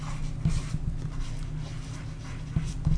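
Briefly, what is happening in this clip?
Soft pastel and fingertips rubbing and scraping across paper.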